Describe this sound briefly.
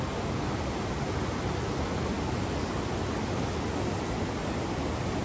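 Una River rapids and waterfalls in high water.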